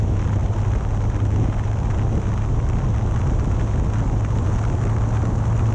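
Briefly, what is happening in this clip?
Yamaha FJR1300A motorcycle at road speed: steady wind noise over the mounted action camera's microphone, with the inline-four engine's even drone beneath it.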